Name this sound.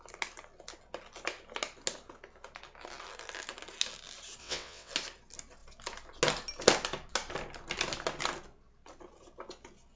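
packaging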